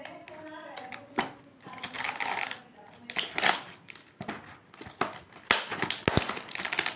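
Clear plastic wrap being peeled and pulled off a cardboard chocolate box: bursts of crinkling rustle with a few sharp clicks and snaps.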